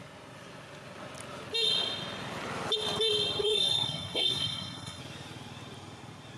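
A vehicle horn giving five short toots while a vehicle passes, its running noise swelling and then fading.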